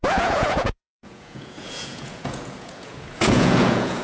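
A brief sound falling in pitch about a quarter second in. After a short silence and faint room noise, a door bangs loudly near the end and the sound dies away.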